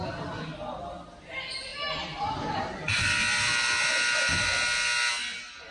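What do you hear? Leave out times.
Futsal game in a large echoing hall: a ball thudding and bouncing, short high shoe squeaks and players' shouts.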